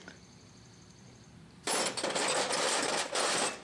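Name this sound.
hand tools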